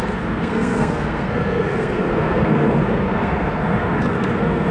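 Radio-controlled racing boats' small two-stroke engines buzzing steadily as they run on the water, swelling a little about halfway through.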